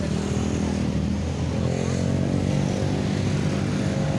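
Road traffic moving off across a railway level crossing: motorcycle and small van engines running and accelerating, with a steady mix of low engine notes that rise in pitch a couple of times.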